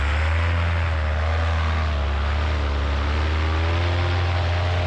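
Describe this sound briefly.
Paramotor engine and propeller running in flight, its pitch rising and falling again and again with the throttle.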